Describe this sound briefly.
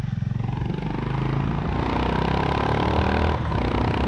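Honda CB350 H'ness single-cylinder engine heard through its stock exhaust while the bike is ridden.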